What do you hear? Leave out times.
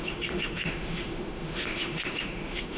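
Hairdressing scissors snipping close to the microphone.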